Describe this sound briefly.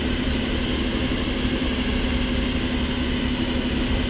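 Diesel locomotive engine idling with a steady, unchanging hum and low rumble.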